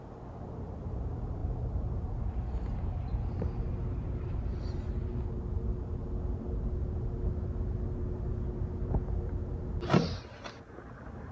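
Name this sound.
wind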